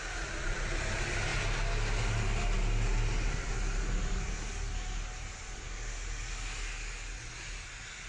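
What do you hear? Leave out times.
Garden hose spray nozzle hissing as a shower of water falls on leafy plants.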